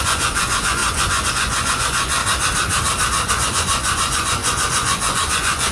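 Spirit box sweeping rapidly through radio stations: a faint hiss of static chopped into an even pulse of about six or seven beats a second.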